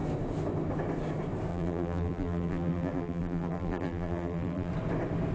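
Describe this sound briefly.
521-series electric multiple unit running along the line, heard from inside the driver's cab: a steady rumble of wheels on rail.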